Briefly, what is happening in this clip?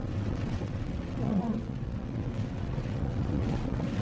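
A MAN Lion's City CNG city bus driving, heard from the driver's cab: a steady rush of natural-gas engine and road noise, with the windscreen wiper sweeping across the glass.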